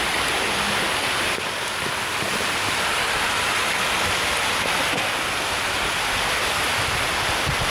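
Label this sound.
fountain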